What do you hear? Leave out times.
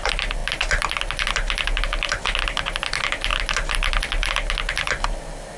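Fast continuous typing on a Wuque Studio Freya Ultra custom mechanical keyboard with factory-lubed Cupid linear switches and GMK Tenshi keycaps.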